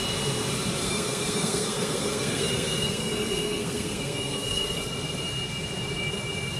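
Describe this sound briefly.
Twin Pratt & Whitney F119 turbofans of an F-22 Raptor running at taxi power: a steady high whine over a rumble.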